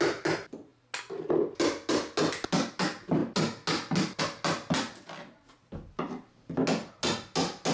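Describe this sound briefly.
Hammer striking a metal pry bar to work up carpet tack strip from a wooden subfloor.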